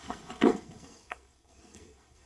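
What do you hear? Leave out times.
Cardboard box and paper being handled: a series of short rustles and knocks as a paper sheet goes in and the lid is closed.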